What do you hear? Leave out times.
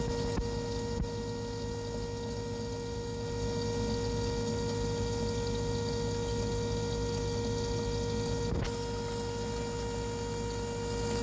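Fuel injector test bench's pump running with a steady hum, holding the injectors under pressure for a leak-down test.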